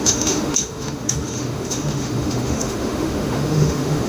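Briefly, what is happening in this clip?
Close-miked chewing of a sweet, crunchy seedless green grape.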